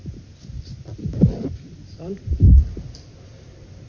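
A few soft, low thumps over quiet room tone in an auditorium, the loudest about two and a half seconds in.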